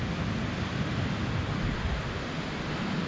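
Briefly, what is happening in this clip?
Ocean surf breaking and washing up onto a sandy beach in a steady, unbroken wash, with wind rumbling on the microphone.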